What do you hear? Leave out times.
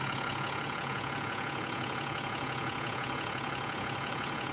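International DT466 7.6-litre inline-six diesel engine of a 2001 International 4900 dump truck idling steadily.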